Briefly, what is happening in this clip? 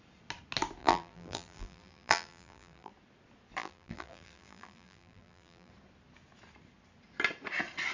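Scattered clicks and knocks from a Xiaomi Wiha 24-in-1 precision screwdriver kit being handled, as the bit, plastic bit tray and aluminium case knock together.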